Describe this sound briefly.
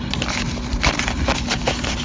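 A plastic spoon crunching and scraping through chunks of cornstarch in a glass bowl, in two bouts of crisp crackling.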